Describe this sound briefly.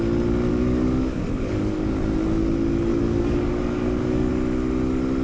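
Supermoto motorcycle engine running under way, its pitch climbing slowly as it accelerates.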